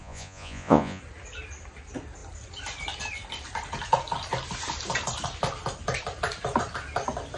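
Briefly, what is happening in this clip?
Mealtime sounds of people eating by hand.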